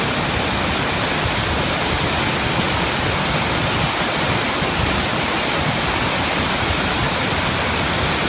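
Niagara River's rapids above the falls rushing, a steady deep noise of fast water without a break.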